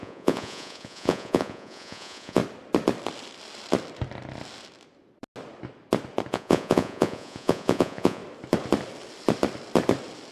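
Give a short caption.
Fireworks going off in a dense barrage of sharp bangs and crackles.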